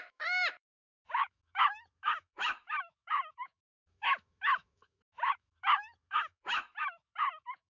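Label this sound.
animal calls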